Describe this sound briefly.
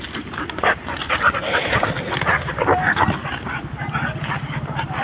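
A Labrador and a German Shepherd panting and scuffling over dry, leaf-strewn ground as they play with a stick.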